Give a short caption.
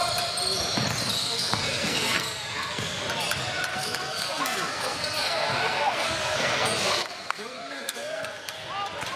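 Basketball being dribbled on a hardwood gym floor during a game, mixed with the shouts and chatter of players and spectators in a large hall.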